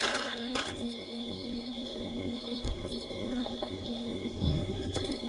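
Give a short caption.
Crickets chirping in a steady, pulsing rhythm over a low steady hum.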